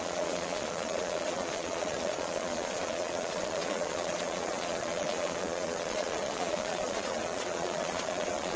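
Steady rushing of water cascading down rocks, an even, unbroken noise at a constant level.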